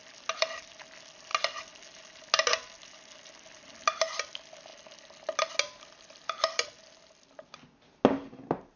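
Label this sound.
spoon and pan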